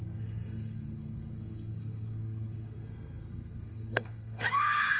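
A golf cart idles with a steady hum. About four seconds in, a single sharp crack comes as the club strikes an exploding prank golf ball and it bursts, followed at once by a woman's loud shriek.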